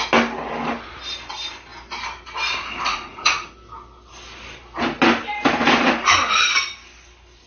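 Small ceramic bowls clinking against each other as they are lifted off a stack and set down one at a time on a wooden table: a few separate sharp clinks, then a busier clatter a little past the middle.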